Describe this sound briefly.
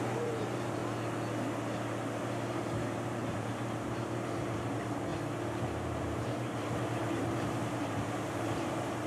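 First-generation Dodge truck's 5.9-litre 12-valve Cummins inline-six diesel running loud at steady revs, the engine note holding even throughout.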